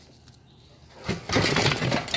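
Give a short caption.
Giant CS800 commuter bicycle on 1.75 tyres rolling and jolting over rough, rocky ground.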